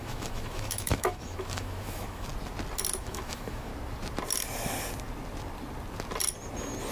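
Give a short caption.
Hand wrench tightening a bolt on a motorcycle's windshield mount bracket.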